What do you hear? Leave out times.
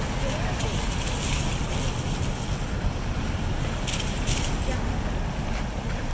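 City street traffic on a rain-wet road.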